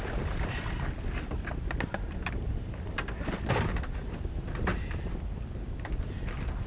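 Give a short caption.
Wind rumbling on the microphone and choppy water against a small open boat, with scattered knocks and thumps from handling gear in the boat.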